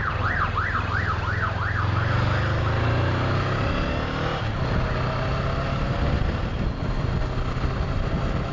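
Ambulance siren in a fast yelp, rising and falling about three times a second, heard over the steady hum and wind noise of a Honda CB500X's parallel-twin engine. The siren fades out about two and a half seconds in, leaving the motorcycle's engine and road noise.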